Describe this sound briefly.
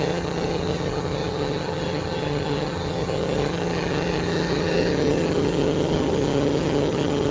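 A 5-ton 2003 Carrier TECH2000 Silencer System heat pump running in cooling mode: a steady hum from its compressor and condenser fan, with several held droning tones over a rush of air.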